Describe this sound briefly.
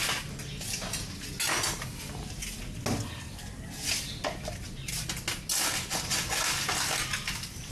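Ice being scooped out of a plastic insulated cooler with a metal scoop: scattered clinks, scrapes and knocks of metal, ice and plastic.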